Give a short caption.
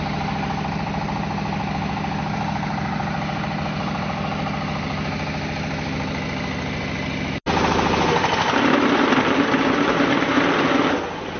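Diesel engine powering a hydraulic concrete hollow block machine, running steadily.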